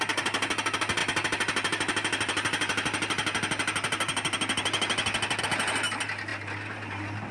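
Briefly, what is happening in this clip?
Hydraulic rock breaker on a Tata Hitachi excavator hammering rock with rapid blows. The hammering comes in long loud runs broken by two quieter spells, over the steady hum of the excavator's diesel engine.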